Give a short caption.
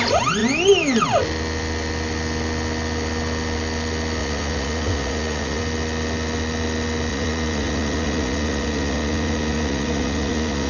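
Diode laser engraver working.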